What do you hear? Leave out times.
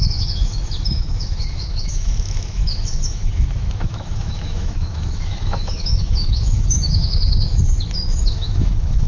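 Several songbirds singing in quick trills and chirps, over a steady low rumble from riding a bicycle along a paved path.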